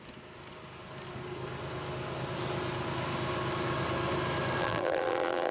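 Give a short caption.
Freight train led by a CSX GE ES44AH diesel locomotive approaching and passing close by at speed.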